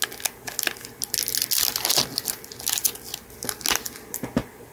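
A KitKat bar's wrapper being torn open and crinkled by hand: a run of sharp crackles and rustles, busiest about two seconds in, with another crackle near the end.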